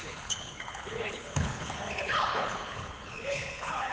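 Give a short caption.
Table tennis ball knocks off bats and table, a scattered handful of sharp clicks, against a background of people talking in a sports hall.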